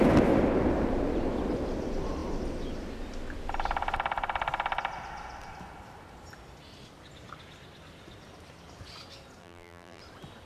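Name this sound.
gunshot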